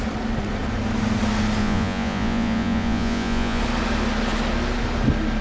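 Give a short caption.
A steady mechanical hum holding one pitch over a low rumble.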